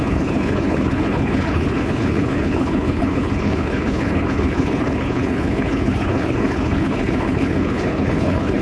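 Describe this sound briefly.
Supercar engine idling loud and steady, its exhaust note holding one even pitch.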